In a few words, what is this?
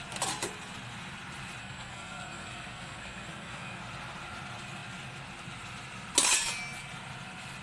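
pot lid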